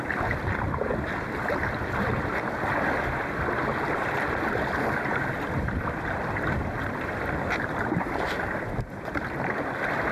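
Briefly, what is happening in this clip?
Strong wind buffeting the microphone over the rush and splash of choppy water against a 12 ft Liquid Logic Saluda kayak being paddled into a headwind.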